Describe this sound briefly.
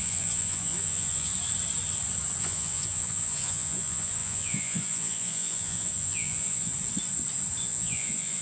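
Steady high insect drone.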